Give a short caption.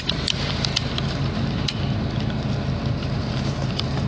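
Off-road 4x4's engine running steadily at low speed on a rough dirt track, heard from inside the cab.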